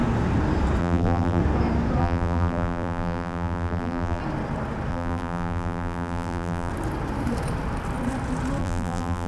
Frederiksholms Kanal, København, Denmark - Canal cyclists and pedestrians
Cyclists, pedestrians and cars passing in front of recorder. Busy side street with bus lane. One can hear voice of a guide from tourist boat
Bruits de cyclistes, piétons et voitures en face de l’enregistreur. Rue passante à gauche, avec une voie de bus. On peut entendre des commentaires en provenance d'un bateau de touriste à la fin de l’enregistrement
28 March, 16:16